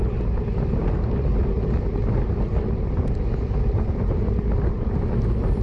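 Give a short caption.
Steady wind noise rushing over a bike-mounted camera's microphone as a road bike rides at about 40 km/h.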